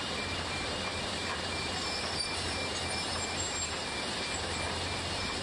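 Kobelco hydraulic excavator and mobile stone crusher running together: a loud, steady heavy-machinery din. Over it a high warning beep alternates between two pitches, about twice a second.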